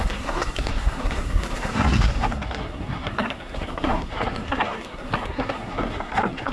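Mountain bike rolling fast down a rough trail: a steady clatter of small knocks and rattles from the bike over stones and roots, with wind rumbling on the microphone.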